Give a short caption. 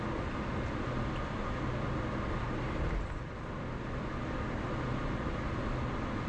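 Cabin noise of a Boeing 777-300ER taxiing, heard from a window seat beside its GE90-115B engine: a steady low rumble and hiss with a constant high engine tone.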